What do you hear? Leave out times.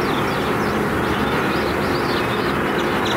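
Distant outdoor dockyard ambience: a steady low rumble with a faint steady hum and scattered small chirps.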